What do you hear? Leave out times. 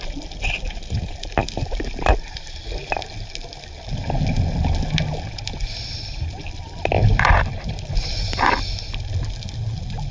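Muffled underwater sound: a low rumble of moving water with gurgling, and scattered clicks and knocks.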